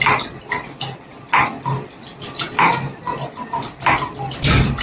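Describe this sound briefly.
Water from a homemade water-pressure fountain model dripping and splashing into its tray in irregular drops and trickles.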